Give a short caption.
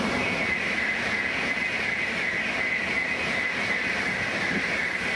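Tokaido Shinkansen high-speed train passing close by at full speed.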